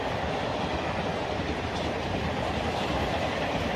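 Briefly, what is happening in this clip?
Indian Railways passenger coaches passing close by at speed: a loud, steady rush of steel wheels on rail with clickety-clack over the rail joints.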